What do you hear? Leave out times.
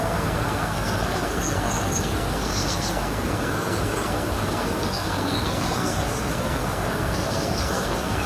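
Outdoor lakeside ambience: small birds give short, high chirps now and then over a steady low background noise.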